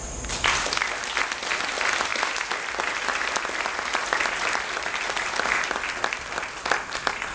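Audience applauding. The clapping starts about half a second in and dies away near the end.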